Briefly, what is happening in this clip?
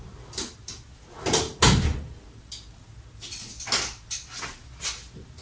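Someone moving about a garage workspace: scattered knocks.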